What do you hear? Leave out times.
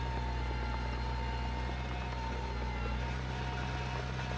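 Diesel engine of heavy earthmoving equipment running steadily.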